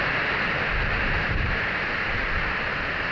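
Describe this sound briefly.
Steady hiss of background noise.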